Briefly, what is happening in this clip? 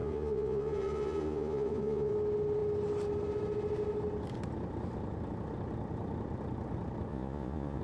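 Detroit Diesel Series 60 inline-six diesel of a 2002 MCI D4500 coach running steadily, heard from inside the bus.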